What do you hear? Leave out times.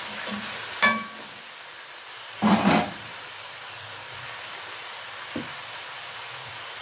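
Chicken pieces sizzling in hot fat with browned onions in an enamelled pot, a steady frying hiss. A metal spoon stirring them knocks against the pot several times.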